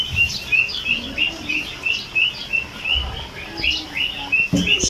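A bird chirping over and over: short, high chirps repeated about three times a second.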